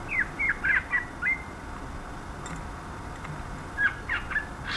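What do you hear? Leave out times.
Green leafbird (cucak ijo) singing loudly in short bursts of quick, sharp whistled notes that slide up and down.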